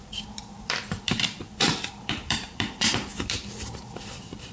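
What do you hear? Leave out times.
Small screwdriver clicking and tapping against the plastic case and circuit board of a remote control as it is taken apart, a quick irregular run of sharp clicks.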